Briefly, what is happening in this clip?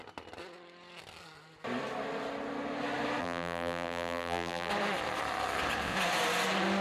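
Rally1 cars, a Ford Puma Rally1 among them, driven hard: their turbocharged four-cylinder engines climb in pitch through quick upshifts and drop back on braking. Several separate passes are cut together, with sudden changes between them.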